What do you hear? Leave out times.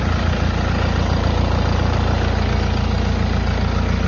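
2016 Hyundai Avante AD's engine idling steadily, heard close up in the open engine bay.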